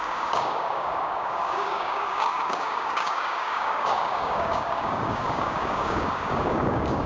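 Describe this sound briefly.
Ice hockey play heard from on the ice: skate blades scraping and carving the ice, with scattered sharp clacks of sticks and puck.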